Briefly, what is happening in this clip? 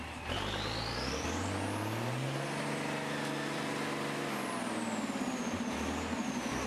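M35A2 deuce-and-a-half's turbocharged multifuel inline-six working hard through mud, its revs climbing and falling with the throttle.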